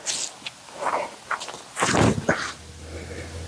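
Footsteps on dry grass as a disc golfer steps into a throw: a few soft rustling steps, then a louder thump about two seconds in as he plants and releases the disc.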